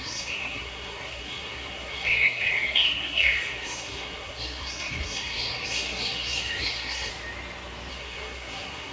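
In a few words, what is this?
bird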